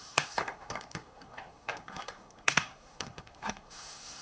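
LEGO 9V system connector plugs, hard plastic, pressed onto and pulled off a battery box's stud-style output connector, giving a series of sharp plastic clicks, some in quick pairs, over the first four seconds.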